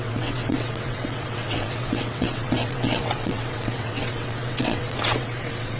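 Pen writing on paper by hand: a string of short scratches and taps, one for each stroke, over a steady low hum.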